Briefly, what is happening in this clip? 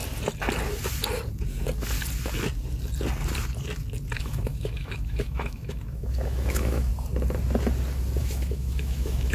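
Eating crispy karaage (deep-fried chicken) and rice close to the microphone: crunching bites and chewing with small clicks throughout.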